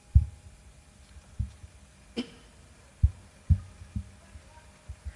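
Handling noise from a handheld corded microphone being moved about: a string of dull low thumps and bumps, about eight in all, one of them a sharper click about two seconds in, over a faint steady hum.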